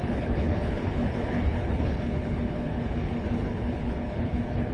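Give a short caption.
Running noise of a Yokohama Municipal Subway 3000A train with Mitsubishi GTO-VVVF control, heard inside the passenger car: a steady rumble of wheels and motors with a low hum.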